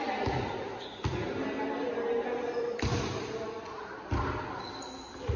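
Volleyball being hit during a rally: about five sharp thumps of the ball striking hands and arms, the loudest about two and a half seconds in.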